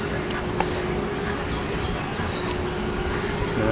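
A distant engine's steady low rumble with a faint constant hum.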